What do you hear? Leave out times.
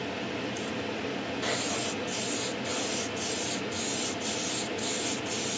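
Spray-booth extractor fan running steadily while an airbrush sprays a heavily thinned clear coat at high air pressure.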